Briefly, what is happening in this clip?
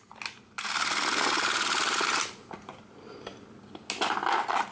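Clicks, taps and rattles of hands handling a Super 8 film cartridge, batteries and a Braun Nizo 156 XL camera body.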